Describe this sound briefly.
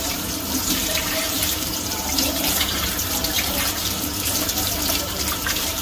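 Water running steadily from a tap into a sink, with a constant splashing hiss.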